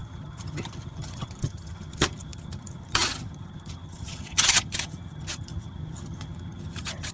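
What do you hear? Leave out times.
Sheet-metal vent roof flashing being handled and worked under asphalt shingles: intermittent scrapes, rattles and clicks of metal against the gritty shingles.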